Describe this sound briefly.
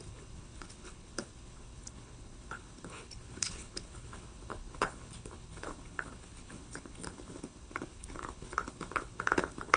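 Corgi puppy gnawing a deer antler: sharp clicking and scraping of teeth on hard antler, in three dense bouts with only scattered clicks in between.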